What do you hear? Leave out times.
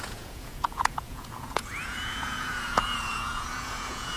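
Nylon of a Therm-a-Rest NeoAir air mattress rustling as it is unrolled and handled, with a few clicks.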